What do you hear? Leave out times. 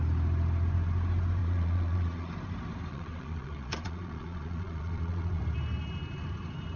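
Car cabin noise in slow, heavy traffic: a low engine and road rumble that swells and eases several times as the car moves off and slows. Short high-pitched beeps from other vehicles' horns come now and then.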